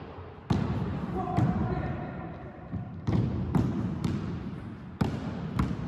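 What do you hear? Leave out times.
A basketball bouncing on a sports-hall court: about a dozen sharp thuds at irregular intervals, each ringing on in the hall's echo.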